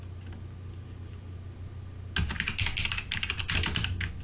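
Typing on a computer keyboard: a quick run of key clicks that starts about halfway through, after a quiet stretch with only a low steady hum.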